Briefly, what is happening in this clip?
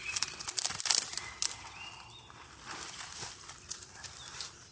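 Short bird chirps in the background, mixed with irregular bursts of rustling and crinkling from close handling.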